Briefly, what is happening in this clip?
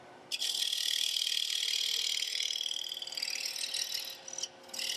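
Wood lathe running while a hand-held turning tool cuts into the spinning wood, deepening a recess for a jar lid to fit.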